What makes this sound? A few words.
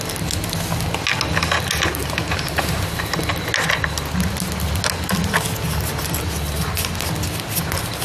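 hand tools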